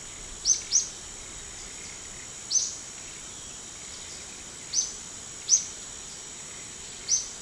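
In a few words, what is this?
bird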